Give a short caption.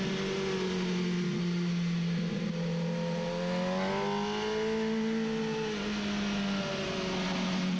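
2013 BMW S1000RR's inline-four sportbike engine heard from the bike itself at speed, its revs rising and falling through the corners.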